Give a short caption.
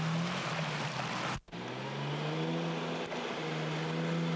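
Unimog truck's engine working hard through deep mud, its note repeatedly sagging under load and picking back up as the revs rise.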